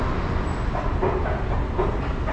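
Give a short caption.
Steady low rumble of city ambience while walking.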